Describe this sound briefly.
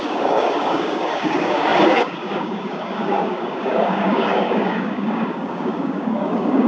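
Lockheed Martin F-22 Raptor flying low overhead on approach with its landing gear down, its twin turbofan engines giving a steady jet rush.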